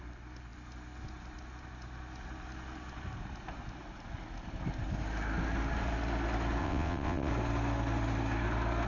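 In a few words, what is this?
truck engine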